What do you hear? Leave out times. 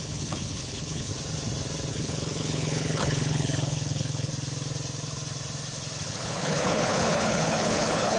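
Car engine running steadily at idle.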